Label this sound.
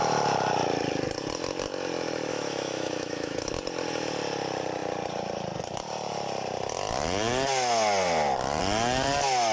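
chainsaw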